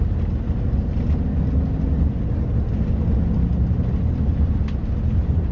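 Campervan driving on a dirt road: a steady low rumble of engine and tyres, heard from inside the cabin.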